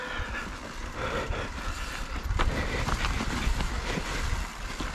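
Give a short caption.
Mountain bike riding down a rough trail: tyre rumble and rattling throughout.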